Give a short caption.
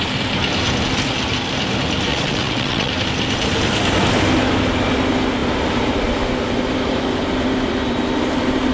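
Heavy diesel farm machinery running steadily at working load.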